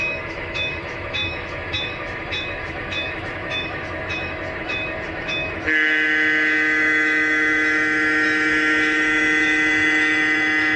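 Sound system of an MTH HO-scale Milwaukee Road Little Joe electric locomotive. Regular clicking, a little under two a second, runs over a steady hum. About halfway through, a loud multi-tone air horn sounds and is held for over five seconds, then cuts off sharply.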